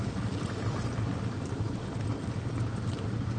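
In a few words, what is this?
cooking pot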